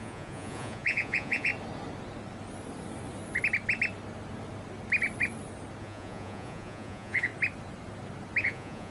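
Duckling peeping: five quick runs of two to four short, high peeps, spaced a second or more apart.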